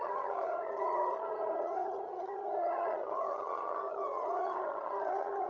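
A pack of gray wolves howling together in chorus: many overlapping voices at different pitches, each wavering and sliding up and down, with no break.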